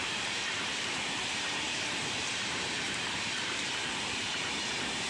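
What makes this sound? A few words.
train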